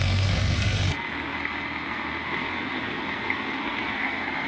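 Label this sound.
tractor engine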